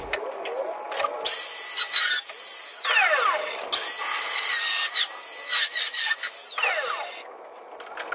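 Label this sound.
angle grinder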